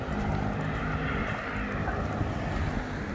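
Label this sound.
vehicle engine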